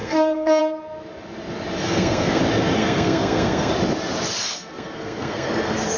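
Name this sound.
freight train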